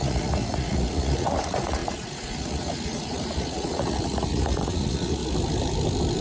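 Steady low rumble of wind and road noise while riding a bicycle on asphalt, with a few short clicks and rattles from the bike about a second in and again around three and a half to four and a half seconds in.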